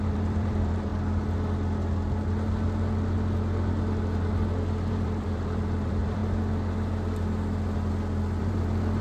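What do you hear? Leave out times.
Old farm tractor engine running steadily under a light throttle.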